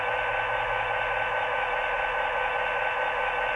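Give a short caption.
Sound decoder in an HO scale EMD F3A model diesel locomotive, playing a steady idling prime-mover sound.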